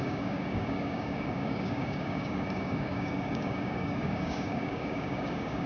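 Steady low rumble of outdoor background noise with a constant faint high-pitched whine, like distant traffic or machinery; no distinct events stand out.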